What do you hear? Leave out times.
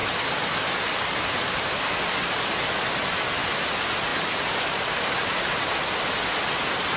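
Steady rain falling, an even hiss of many drops.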